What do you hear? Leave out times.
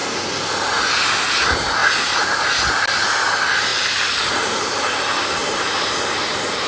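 Vacuum cleaner running with a steady rush of air as its hose nozzle sucks loose shedding undercoat from an American Akita's coat, the airflow brightening at times as the nozzle works through the fur. A couple of short knocks stand out.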